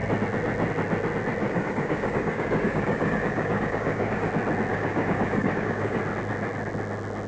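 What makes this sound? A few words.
steam train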